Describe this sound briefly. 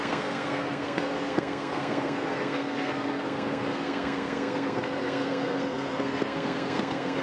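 Rigid inflatable speedboat running at speed.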